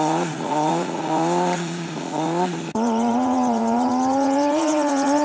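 Stunt motorcycle's engine revving in quick throttle blips during a wheelie. About three seconds in, the sound cuts and the engine is held at high revs, its pitch slowly climbing.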